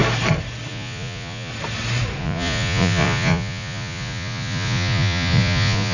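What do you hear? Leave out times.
Stud-welding dent puller with a triangle tip working on a car's steel sill.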